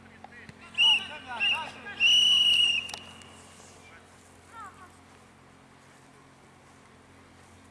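Referee's whistle blown twice briefly and then once for about a second, over young players' voices calling on the pitch.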